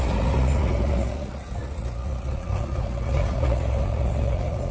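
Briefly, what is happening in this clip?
JCB 3DX backhoe loader's diesel engine running under load, its note rising and falling as the machine lifts, drives and tips its front bucket.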